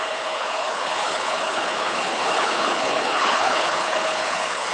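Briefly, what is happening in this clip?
Jet engines of an Airbus A320-family airliner on final approach and flare, a steady rushing roar with a faint whine running through it.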